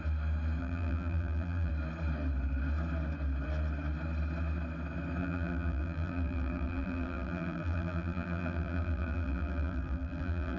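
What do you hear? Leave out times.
Electric motors and propellers of a six-rotor hexacopter drone in flight, heard from a camera mounted on the craft: a loud, steady buzz of several tones over a deep rumble.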